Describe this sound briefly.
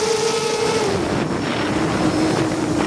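Heavy 8S FPV drone's motors and propellers whining over wind rush.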